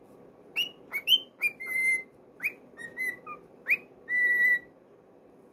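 Male cockatiel whistling: a run of short, sharply rising chirps for about three seconds, ending with one steady held whistle of about half a second.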